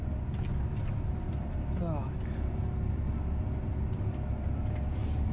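John Deere 7R 290 tractor's diesel engine running steadily, heard from inside the cab: a low, even drone with a steady whine above it. A short vocal exclamation about one and a half seconds in.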